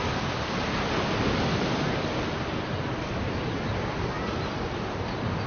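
Ocean waves breaking and washing onto the beach: a steady rushing wash of surf.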